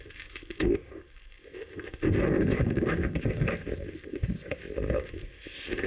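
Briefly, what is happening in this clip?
Underwater sound picked up by a camera in a waterproof housing: water sloshing and gurgling in uneven swells, with scattered sharp clicks and knocks.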